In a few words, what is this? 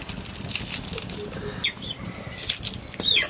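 knife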